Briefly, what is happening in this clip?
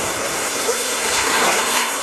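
Cordless battery chainsaw ripping lengthwise through a log: a steady electric motor and chain whine mixed with the rasp of the chain cutting wood.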